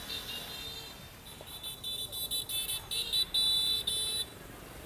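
Shrill, high-pitched warning signal sounding in a rapid string of short blasts over the low running of cars driving across the railway crossing. It starts about one and a half seconds in and cuts off about a second before the end.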